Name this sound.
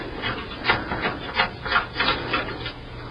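screw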